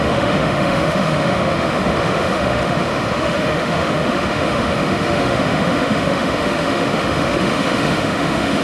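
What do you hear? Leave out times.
A John Deere 9600 combine harvesting corn and augering grain into a Brent 620 grain cart, with a John Deere 4640 tractor pulling the cart alongside: a loud, steady drone of diesel engines and harvesting machinery with several held tones.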